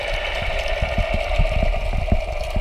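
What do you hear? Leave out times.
Steady mechanical drone with a faint whine, heard underwater, with scattered low bumps.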